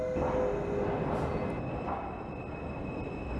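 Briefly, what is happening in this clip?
Stainless-steel New York City subway train running alongside the station platform: a steady rumble and rattle of steel wheels on rail.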